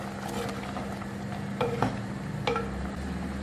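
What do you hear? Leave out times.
Wooden spatula stirring whole mangoes in a clay pot of simmering curry, knocking sharply against the pot at irregular moments, over a steady bubbling simmer and a low steady hum.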